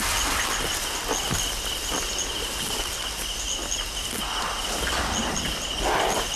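Hippopotamuses grazing, their lips tearing and cropping short grass in irregular snaps and rips, with a louder rush about five and a half seconds in. Night insects trill steadily behind, with faint chirping above them.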